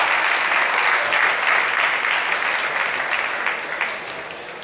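Spectators clapping, a steady round of applause that fades away over the last second or two.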